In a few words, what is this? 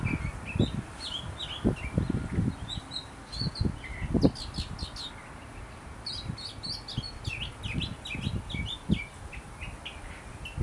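mockingbird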